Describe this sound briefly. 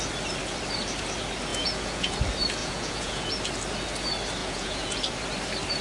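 Steady hiss of light summer rain with small birds chirping throughout in short, high notes, and scattered sharp drips.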